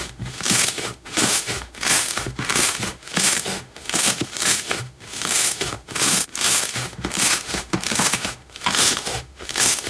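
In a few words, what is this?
slime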